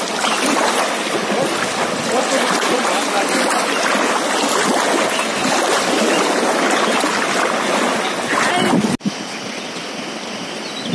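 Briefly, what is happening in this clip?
Rushing water of a monsoon-flooded, muddy river, lapping at the bank, with scattered crackles and wind noise on the microphone.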